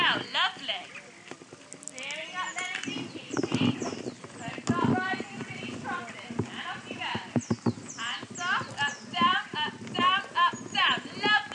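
Hoofbeats of a pony being ridden on the arena surface, mixed with voices talking.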